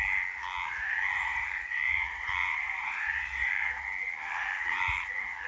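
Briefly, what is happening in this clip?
A chorus of many frogs croaking, their rapid, overlapping calls repeating without pause.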